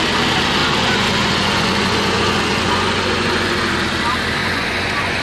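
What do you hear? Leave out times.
Three-cylinder diesel engines of John Deere 5050 tractors running steadily under load as they work the field, one pulling a laser land leveler.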